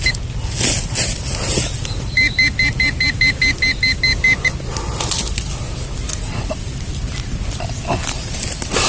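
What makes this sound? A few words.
metal detector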